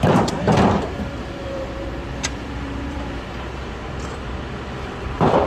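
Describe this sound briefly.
Stones being thrown into a metal tractor trailer.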